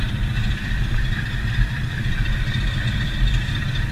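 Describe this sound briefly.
Electric go-kart rolling out from the pits onto an indoor track.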